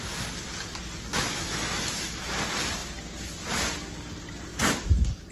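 Plastic wrapping crinkling and rustling in several bursts as it is pulled off a folding massage table, with a low thump about four and a half seconds in.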